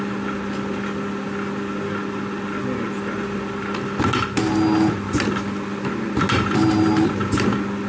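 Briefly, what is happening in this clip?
Germark automatic wraparound labelling machine running with a steady hum.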